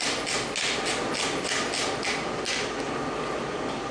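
Hand pepper mill being twisted to grind pepper: a rapid, even run of crunching ratchet-like clicks, about four a second, that stops a little under three seconds in.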